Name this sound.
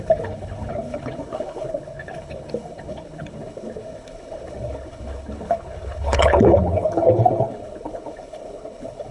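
air bubbles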